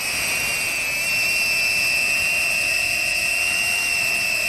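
FPV drone's brushless motors and propellers whining steadily at a high pitch, the whine edging up a little and dropping back about four seconds in.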